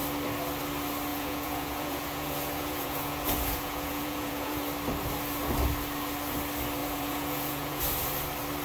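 Steady electric motor hum from the barn's overhead fans, with a few faint knocks and scuffs as things are handled near the floor.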